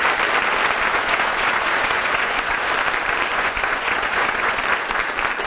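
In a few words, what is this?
applause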